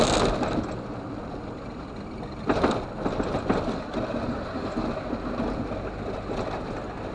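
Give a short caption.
Engine and road noise inside a truck cab, picked up by a dashcam, with two louder knocks.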